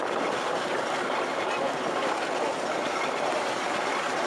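Class 05 diesel shunter on the move, heard from its cab: a steady rumble and rattle of wheels running over the rails, with a few sharp clicks, the loudest about one and a half seconds in.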